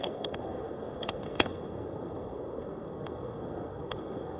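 Steady outdoor hiss with a handful of sharp clicks, the loudest about one and a half seconds in, and two brief faint high peeps.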